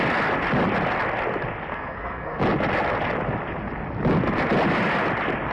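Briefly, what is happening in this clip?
Battle sounds.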